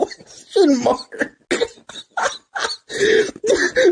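A person's voice making short, broken, wordless bursts, a few a second. Near the end it becomes a longer drawn-out vocal sound.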